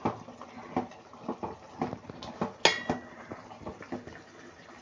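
A spoon stirring thick curry in a metal pot, knocking and scraping against its sides, with one louder ringing clang of metal on metal about two and a half seconds in.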